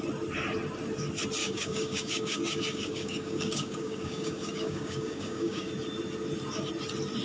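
Knife sawing through a soft burger bun to cut it in half: a quick run of faint scraping strokes between about one and a half and four seconds in.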